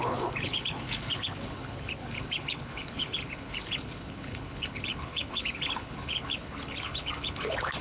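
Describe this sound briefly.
A flock of young ducklings peeping constantly, many short high cheeps overlapping.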